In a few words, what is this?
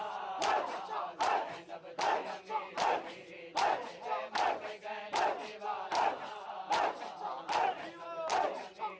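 chest beating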